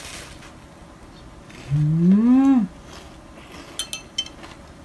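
A woman's drawn-out 'mmm' of enjoyment while tasting food, rising and then falling in pitch about two seconds in. A short rustle at the start and a few faint clicks near the end.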